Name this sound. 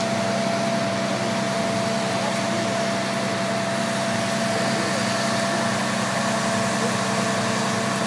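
truck engine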